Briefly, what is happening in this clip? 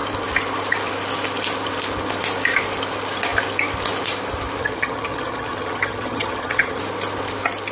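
Rice patties frying in hot oil in a pan.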